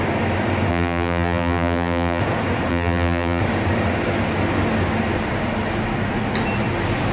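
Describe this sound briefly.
Schindler 5500 machine-room-less traction elevator car travelling between floors: a steady rumble with a low hum inside the car.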